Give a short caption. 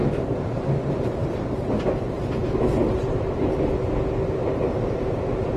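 Nankai 30000-series electric train running on mountain track, heard from inside the driver's cab.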